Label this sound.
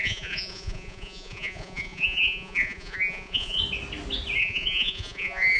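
songbird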